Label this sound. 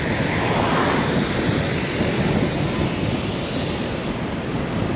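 car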